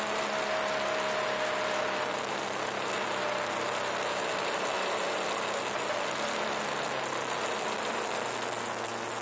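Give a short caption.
Motorcycle engine running on the move, with a steady rush of wind and road noise over the microphone and a whine that slides down in pitch now and then.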